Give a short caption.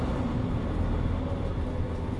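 Mercedes-Benz Citaro 2 city bus's diesel engine running under way.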